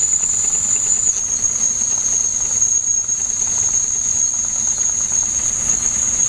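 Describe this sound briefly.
Wilesco toy steam engine running.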